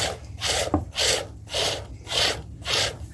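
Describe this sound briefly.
A goat being hand-milked into a stainless steel bowl.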